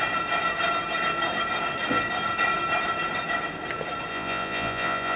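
A single steady high-pitched tone with overtones, held without change and cut off sharply near the end.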